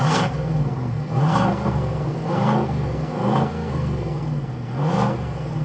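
2024 GMC Sierra's 6.2-litre naturally aspirated V8 revved at standstill through its active exhaust with the flaps open: about five quick throttle blips, each rising and falling in pitch.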